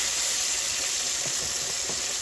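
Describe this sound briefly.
Marinated pork tocino slices frying in hot oil in a nonstick pan.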